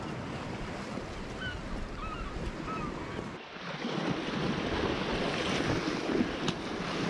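Sea waves washing against rocks at the water's edge, with wind buffeting the microphone; the surf gets louder about halfway through.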